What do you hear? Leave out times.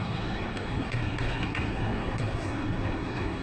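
Computer keyboard typing: separate key clicks in a few short runs with pauses between them.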